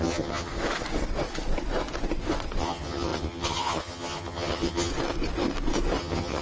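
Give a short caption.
Shaved ice being chewed and crunched, with a metal spoon scooping through the ice in the bowl: a close, steady stream of crisp crackles and small crunches.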